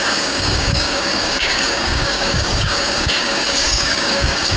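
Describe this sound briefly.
Room tone during a pause in speech: a steady hiss with a few faint low thumps.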